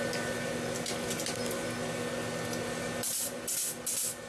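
Grease gun pumping grease through a bearing greaser tool into a Polaris RZR XP Turbo's rear wheel bearing. About three seconds in come four short spitting hisses, roughly 0.4 s apart. Before them there is only a steady hum with a few faint clicks.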